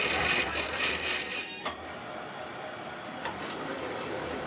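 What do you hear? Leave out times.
A drill bit in a lathe's tailstock cutting into the centre of a spinning steel axle end: a steady high-pitched squeal over an uneven metallic clatter.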